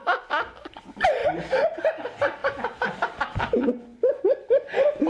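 A young man laughing hard, with others' laughter around him. From about three and a half seconds in it becomes a run of quick, even 'ha-ha' bursts.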